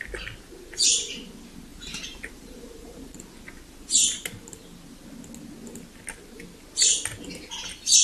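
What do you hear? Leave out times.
Computer mouse clicks and keyboard key presses: about nine short, sharp clicks at irregular intervals, over a faint steady low hum.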